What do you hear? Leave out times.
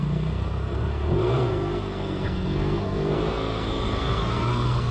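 Four-stroke dirt bike engine running under way, its revs rising and falling repeatedly as the throttle is worked.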